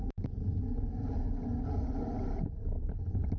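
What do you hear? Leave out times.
Riding noise of the State Bicycle Company 6061 Black Label All-Road bike in motion: a steady low rumble of tyres rolling over the ground.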